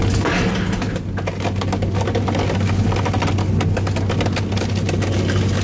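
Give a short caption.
Heavy-equipment diesel engine running steadily with a low hum.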